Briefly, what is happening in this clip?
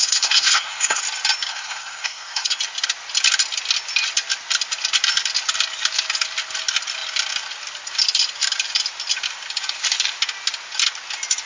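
Small metal parts and hand tools clinking, rattling and scraping as hardware is bolted onto a welding machine setup.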